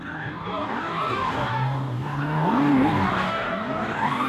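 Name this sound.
drift car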